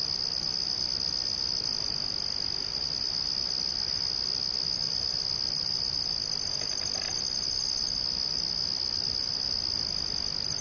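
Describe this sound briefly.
Steady, unbroken chorus of crickets trilling at a high pitch.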